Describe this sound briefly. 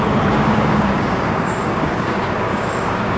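Road traffic passing: a vehicle's engine and tyre noise swells, its tone dropping in pitch as it goes by.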